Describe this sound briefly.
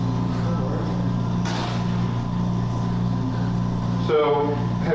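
Steady low hum of a liposuction suction pump.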